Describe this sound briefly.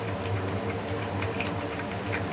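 Kittens chewing on dead newborn rabbits: irregular small clicks and crunches of teeth on flesh and tiny bones, over a steady low hum.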